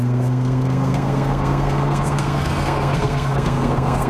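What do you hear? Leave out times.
Dodge Viper V10 engine heard from inside the car, accelerating hard with its pitch climbing through the revs.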